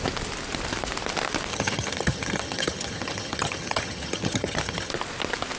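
Drops of rain falling on the hammock's tarp overhead: scattered, irregular sharp ticks, a few each second, with some louder single drops.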